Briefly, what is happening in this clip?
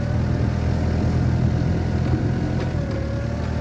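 Vehicle engine running steadily, heard from inside the cab: a low, even drone with a higher whine above it that wavers up and down in pitch.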